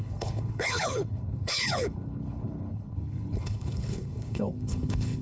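A trained bird of prey calling twice from inside a coyote burrow, each call a short cry falling steeply in pitch, about a second apart. The calls are the sign that the bird is alive down the hole with its rabbit.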